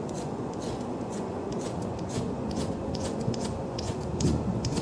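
A ferro rod (fire steel) scraped again and again with a striker, throwing sparks onto birch-bark tinder: short, sharp rasping strokes, about three or four a second.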